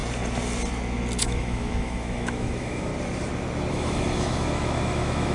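Outdoor heat pump units running: a steady low compressor hum with several even tones. One unit, a Carrier Comfort heat pump, is in its defrost cycle, under the running noise of a neighbouring outdoor unit.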